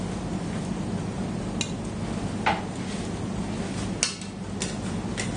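About five short, sharp clinks and knocks of kitchen utensils against metal pans and a plate as roasted chicken fillet is lifted out and plated. The loudest knock comes a little past the middle, over a steady low hum.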